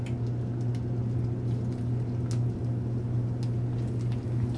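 Pepperoni slices starting to sizzle in a hot frying pan: scattered faint crackles and pops, over a steady low hum.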